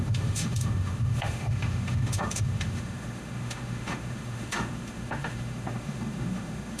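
Screwdriver turning the screw that fastens a graphics card's metal bracket to a computer case: scattered sharp metallic clicks and ticks, most in the first half, with one louder click past the middle, over a steady low hum.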